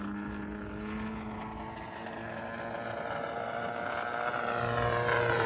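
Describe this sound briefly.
Radio-controlled aerobatic model airplane's engine and propeller running steadily as it flies.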